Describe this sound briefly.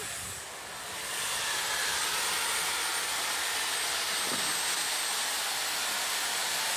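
Handheld electric power tool cutting into a block of ice, running steadily with a high whine over a hiss.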